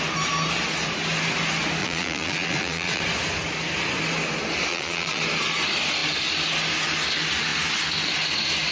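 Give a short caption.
Corn-snack production line machinery running steadily: a constant low motor hum under a continuous rushing, rattling noise from the rotating stainless-steel drum tumbling corn snack sticks.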